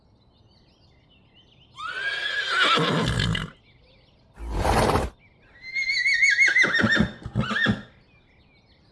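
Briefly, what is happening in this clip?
Horse whinnying: about six long neighs, each starting high and falling in pitch with a quaver, with short bursts between some of them and quiet gaps between the calls.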